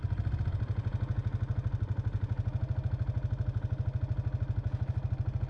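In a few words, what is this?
motorcycle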